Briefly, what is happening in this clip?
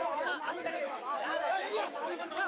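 A crowd of men talking and arguing over one another at close range, many voices at once with no break.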